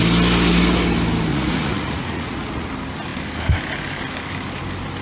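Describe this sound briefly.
A motor vehicle passing on the street.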